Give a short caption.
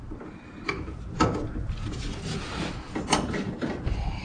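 Metal hand tools clanking, clicking and scraping against engine parts in an irregular run, with clusters of louder knocks, as a stuck fitting on an LS V8 engine is worked loose with a wrench.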